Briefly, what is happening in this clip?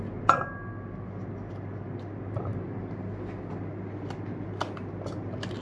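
Knife cutting a tomato over a stainless-steel chopper bowl.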